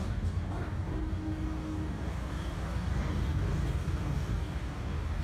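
Ryobi 1000 W inverter generator's small petrol engine running at a steady speed, a low continuous drone that doesn't change.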